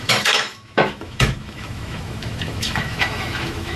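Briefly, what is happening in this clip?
Utensils clinking against a metal serving pan of noodles while eating.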